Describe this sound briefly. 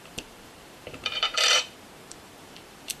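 Small machined metal parts of a model engine kit clinking.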